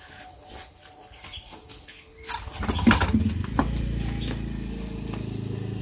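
Cloth sheeting rustling and scraping as it is handled and spread over a heap, with scattered light knocks. About three seconds in, a steady low engine-like hum starts and keeps running.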